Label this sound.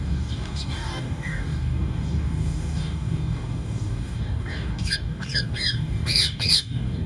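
parakeet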